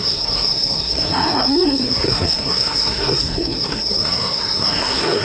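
Insects trilling in one steady, unbroken high-pitched note, with faint voices of people talking in the background.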